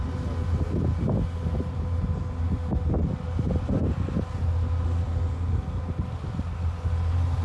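Caterpillar hydraulic excavator's diesel engine running steadily with a deep drone as it digs and loads soil into a dump truck, with a few short sharp knocks about half a second in and again between two and a half and four seconds in.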